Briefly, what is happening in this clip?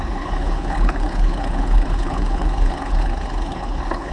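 Wind buffeting and road rumble picked up by a handlebar-mounted camera on a moving bicycle.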